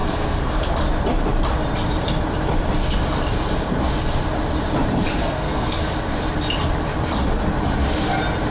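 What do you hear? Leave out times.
Inside a KiHa 110-series diesel railcar on the move: a steady rumble with the clatter of wheels over rail joints.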